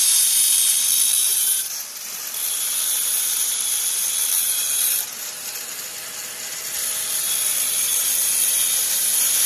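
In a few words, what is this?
angle grinder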